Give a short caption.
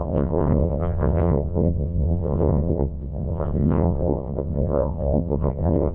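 Water slapping and sloshing against a small boat's hull, with a few sharp knocks.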